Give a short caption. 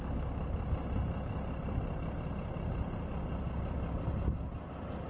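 Mack EM7 12.0-litre inline-six diesel engine of a 1991 Mack CH613 dump truck running steadily.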